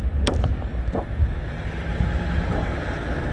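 Low, steady outdoor rumble with wind buffeting the microphone, and a sharp click about half a second in.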